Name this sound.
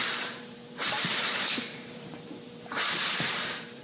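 rivet squeezer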